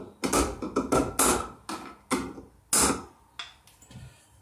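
Hammer driving nails into a wooden wall stud to mount an electrical outlet box: about eight sharp blows at uneven intervals, the heaviest in the first three seconds.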